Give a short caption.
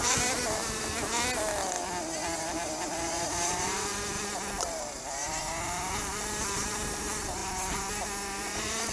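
Dirt bike engine heard close up while riding, its pitch rising and falling as the throttle opens and closes.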